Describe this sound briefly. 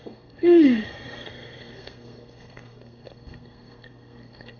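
Dungeness crab shells clicking and cracking against a plate as crab is picked and eaten.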